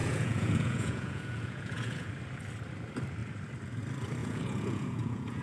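A motorcycle engine running close by, a steady low rumble that eases slightly after about a second.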